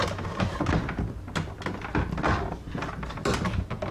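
Black plastic center console of a 2006 Ford Mustang bumping and knocking against the parking brake handle and surrounding trim as it is worked up and out: a series of irregular clunks and clicks.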